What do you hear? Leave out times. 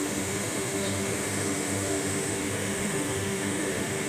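Hot air rework station blowing steadily, a rush of air with a low hum underneath, while it heats a backlight driver chip to desolder it from the logic board.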